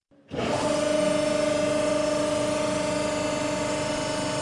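300-ton hydraulic press's pump running, a steady hum and whine that comes in after half a second of silence as the ram works down on a stack of liquid-nitrogen-frozen paper.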